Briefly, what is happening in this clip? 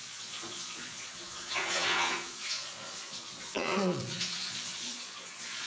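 Overhead shower spray running steadily, water splashing onto a body and a tiled floor.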